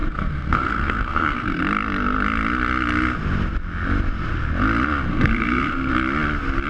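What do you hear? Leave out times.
Dirt bike engine revving up and down over and over through the gears as it is ridden hard around a motocross track.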